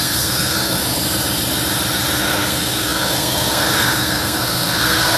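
Airbrush spraying a base coat of paint: a steady, even hiss of air and atomised paint that switches on abruptly and holds constant.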